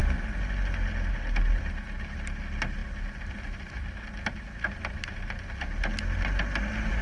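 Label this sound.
diesel engine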